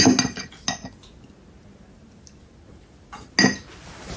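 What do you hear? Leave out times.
Metal spoon clinking against a glass mason jar and plate while pickles are spooned out: a quick run of about four ringing clinks.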